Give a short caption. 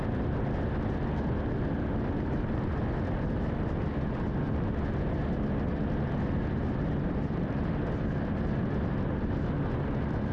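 Motorcycle riding at highway speed: the Honda VFR1200X's V4 engine running steadily, under the rush of wind.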